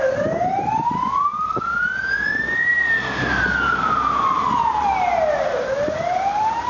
Sound effects > Other mechanisms, engines, machines
Ambulance is on its way. This sound was recorded by me using a Zoom H1 portable voice recorder.